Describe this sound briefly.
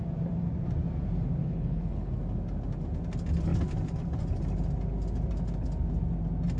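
Lorry driving at steady speed, heard from inside the cab.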